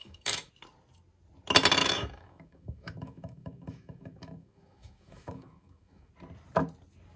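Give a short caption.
Small plastic toothbrush parts and packaging being handled: scattered sharp clicks and taps.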